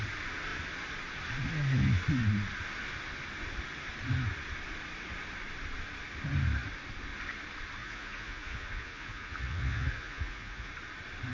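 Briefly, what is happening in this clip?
Steady rush of flowing water in a narrow canyon.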